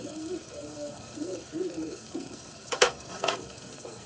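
A few short, low cooing notes, each rising and falling, then two sharp metallic clinks of a ladle against the steel cooking pot about three seconds in, and a lighter clink near the end.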